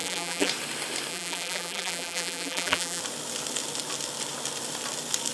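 Chicken breasts sizzling faintly on a hot George Foreman electric grill plate: a steady hiss with scattered small crackles and pops.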